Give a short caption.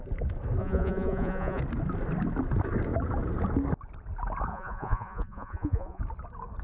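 Muffled rushing and gurgling water heard through an action camera's waterproof housing held just under the surface, with bubbling and dull knocks.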